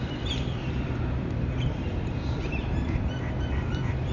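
Birds chirping in short calls, a couple about half a second in and several more in the second half, over a steady low outdoor rumble.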